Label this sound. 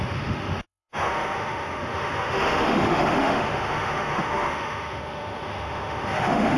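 sea waves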